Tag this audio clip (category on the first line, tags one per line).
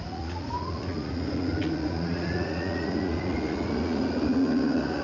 Sound effects > Vehicles
transportation
vehicle
tram